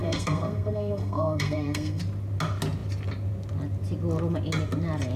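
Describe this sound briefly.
Metal potato masher knocking and scraping against a stainless steel pot while mashing boiled potatoes, in irregular strokes.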